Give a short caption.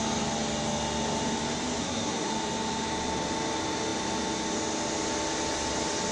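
PVD vacuum coating machinery running steadily: a constant mechanical hum carrying several held tones over an even noise, without change.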